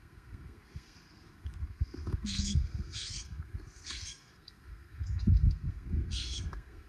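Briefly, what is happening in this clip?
A songbird singing short, quick phrases of high, downward-slurred notes.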